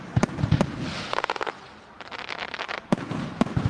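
Aerial fireworks going off: several sharp bangs, a pair near the start and a cluster about three seconds in, with hissing and crackling of burning stars between them.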